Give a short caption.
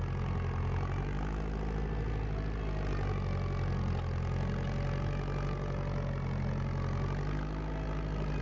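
Farm tractor engine running steadily under load while pulling a plow through sod.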